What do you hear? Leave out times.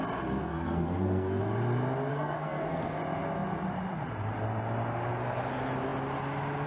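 Several cars accelerating away one after another, their engine notes rising again and again through the gears.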